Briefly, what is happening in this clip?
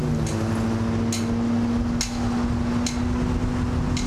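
Street traffic with wind rumbling on the microphone.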